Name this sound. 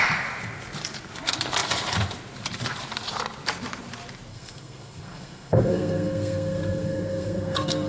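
lectern motor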